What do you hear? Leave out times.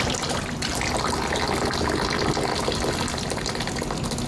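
Engine oil pouring and dribbling out of an AMC 360 V8 as the engine is rolled over with its oil pan off.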